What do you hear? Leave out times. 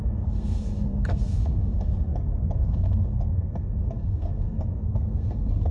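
Car driving through city streets, heard from inside.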